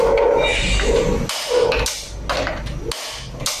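A gas stove burner's igniter being clicked over and over, about six sharp, irregular clicks in the second half, while the burner fails to light.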